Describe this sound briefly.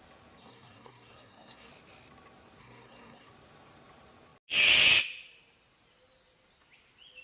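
A run of different tropical birds' calls cut together.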